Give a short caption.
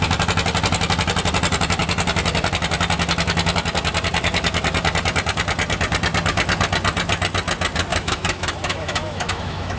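Antique John Deere two-cylinder tractor engine running hard under load, pulling a weight-transfer sled with a fast, even beat.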